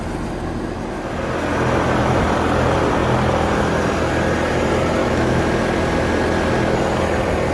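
Trane outdoor condensing unit running, its condenser fan blowing steadily over a low compressor hum. It gets louder about one and a half seconds in, then holds.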